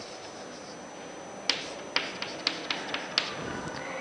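Chalk tapping against a blackboard while short strokes are drawn: a quick, uneven run of about eight sharp clicks beginning about halfway through.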